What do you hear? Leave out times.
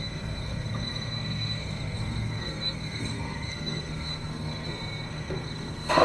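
Desktop single-screw extruder running: a steady machine hum and fan noise with a thin, constant high whine from its variable-frequency-driven motor.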